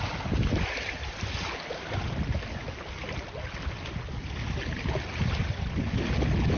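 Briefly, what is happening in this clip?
Wind buffeting the microphone over choppy river water lapping.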